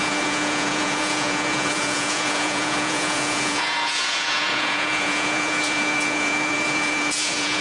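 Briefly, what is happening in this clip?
Hot forging press line with water spray running: a loud steady hiss over a constant hum, with a few sharp knocks.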